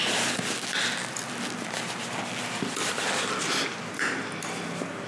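A few sharp little clicks, about four spread out, with soft rustling in between, from hands wiping on a paper napkin and unfastening earrings.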